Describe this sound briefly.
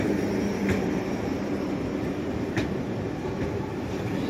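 A BB 22200 electric locomotive and its rake of stainless-steel regional coaches rolling slowly past: a steady rumble of wheels on rail, with clicks as the wheels cross rail joints.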